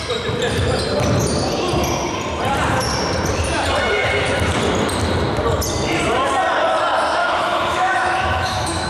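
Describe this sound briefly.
Futsal being played in a large, echoing sports hall: players' voices shouting and calling throughout, with the ball being kicked and bouncing on the wooden floor.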